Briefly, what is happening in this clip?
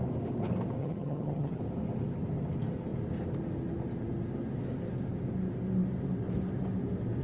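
Diesel engine of a narrow-gauge train running steadily as it rolls slowly along the track, with a few light clicks and knocks from the running gear.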